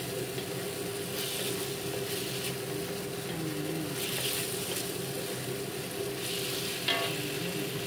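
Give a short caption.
Beef cubes sizzling in a wok, stirred with a wooden spatula that scrapes the pan and knocks against it several times, over a steady hum.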